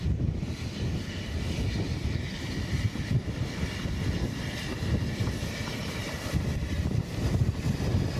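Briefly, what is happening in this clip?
Narrow-gauge steam tank locomotive Lyd hauling a short train of coaches past and away, under heavy wind buffeting on the microphone.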